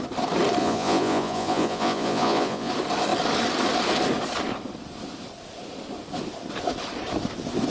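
Wind buffeting the camera's microphone, a rough rushing noise that eases about four and a half seconds in, with a faint steady hum underneath.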